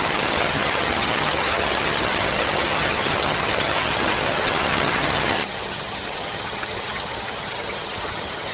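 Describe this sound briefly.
Steady, even hiss of falling water.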